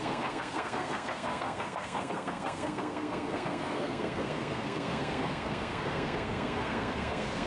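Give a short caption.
Baldwin 2-6-6-2 Mallet steam locomotive and its train of hopper cars rolling past close by, the wheels clickety-clacking over the rail joints.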